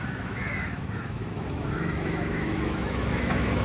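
Crows cawing several times over a low engine hum, which grows louder and steadier about halfway through.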